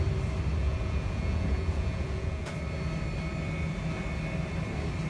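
Steady low rumble of a parked Boeing 737-800 heard at its boarding door, with a faint high whine over it; a single sharp click about two and a half seconds in.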